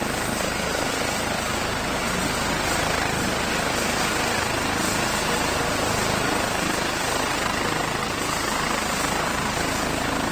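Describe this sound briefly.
Airbus H135 twin-turbine helicopter running on the ground with its main rotor turning. A steady, unbroken turbine and rotor noise with a faint steady whine over it.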